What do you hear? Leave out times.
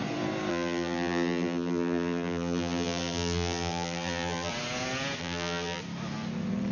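Several classic racing motorcycles over 350 cc passing one after another, their engines revving, with the pitch repeatedly climbing and dropping through the gears. Often two or more bikes are heard at once.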